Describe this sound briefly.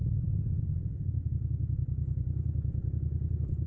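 Yamaha MT-07 (FZ-07) 689 cc parallel-twin engine running as the bike is ridden.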